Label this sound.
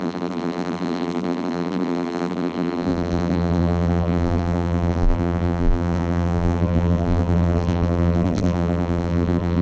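wind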